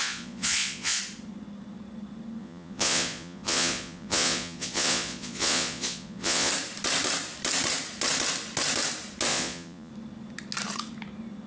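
Tokyo Marui Glock 17 gas blowback airsoft pistol with an aluminium slide firing about twenty single shots, each a sharp crack of gas and the slide cycling. Three shots at the start, a pause, a quick string of shots, then a few more spaced out near the end.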